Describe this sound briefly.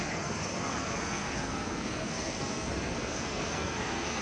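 Distant jet noise from a Boeing 737-800's CFM56-7B turbofan engines on final approach, a steady rushing sound with a thin high whine over it.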